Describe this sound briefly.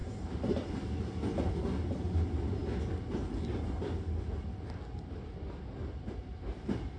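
Hankyu Kyoto Line train running between stations, heard from inside the car by the doors: a steady rolling rumble with scattered rail-joint clicks.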